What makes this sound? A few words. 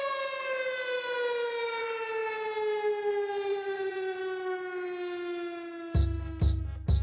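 siren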